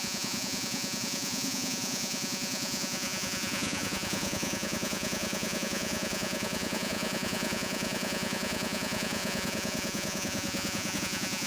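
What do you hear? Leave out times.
LeRoi Dresser Series 800 three-cylinder, two-stage reciprocating air compressor pump running steadily, belt-driven by a 10 horsepower electric motor, with a rapid, even pulsing from the pistons over a steady hum.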